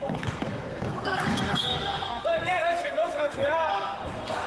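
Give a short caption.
Basketball game in a large, echoing sports hall: players shouting and calling to each other, with a basketball bouncing on the wooden court and short sharp knocks among the voices.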